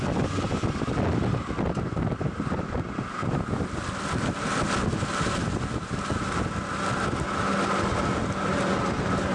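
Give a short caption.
A 2000 Toyota Celica GT-S rolling slowly over concrete pavement, heard from just behind its left front wheel: a noisy rumble of tyre and road with wind on the microphone and frequent small knocks.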